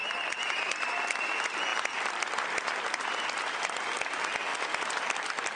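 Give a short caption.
Concert audience applauding steadily, the clapping running unbroken, with voices calling out and scattered high cheers through it.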